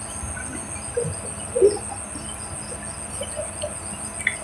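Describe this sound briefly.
The reciter's voice dies away into a quiet pause.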